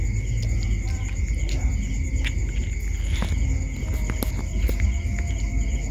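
Night insects trilling steadily at two high pitches, over scattered short clicks and crunches of a dog eating from a metal bowl.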